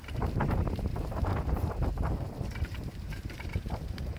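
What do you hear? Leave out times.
Wind buffeting a phone's microphone while riding a bicycle: a heavy, uneven low rumble.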